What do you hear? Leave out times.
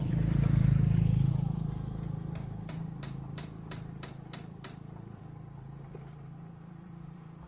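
A motor vehicle passing.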